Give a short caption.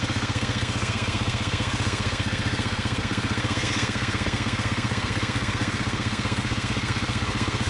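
2025 Kawasaki KLX 300's single-cylinder four-stroke engine idling steadily, run briefly after a fresh oil and filter change to circulate the new oil before the level is rechecked.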